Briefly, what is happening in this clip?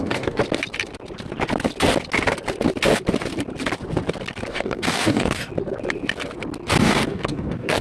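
Leafy branches rustling and crackling, with many irregular sharp snaps and clicks as they are handled and broken.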